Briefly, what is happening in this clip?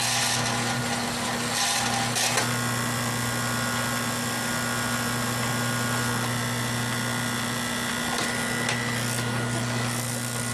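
Samsung DVD-V9800 VCR deck's tape transport winding a VHS cassette at high speed.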